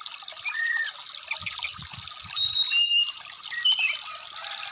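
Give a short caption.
Brown-chested jungle flycatcher singing a rapid, continuous string of short chirps and whistles over the steady trickle of a shallow stream.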